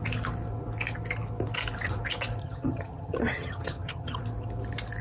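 People chewing sour candy with their mouths close to the microphone: faint, irregular clicks and small smacking sounds.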